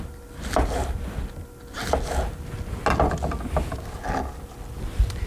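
Kitchen knife slicing through a cabbage wedge onto a plastic cutting board: a handful of crisp cuts and taps roughly a second apart, the sharpest about half a second in.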